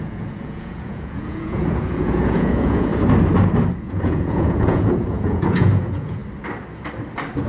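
Refuse collection lorry's engine running, growing much louder about one and a half seconds in, with several sharp knocks and clatters near the end.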